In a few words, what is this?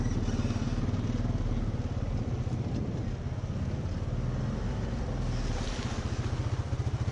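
ATV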